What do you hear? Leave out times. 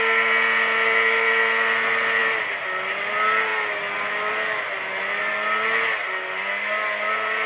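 Snowmobile engine running at a steady cruising pitch, heard from the rider's seat.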